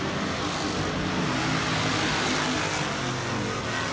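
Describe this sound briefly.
A pack of hobby stock race cars running laps on a short oval, their engines blending into one continuous drone that swells and eases as the cars come round.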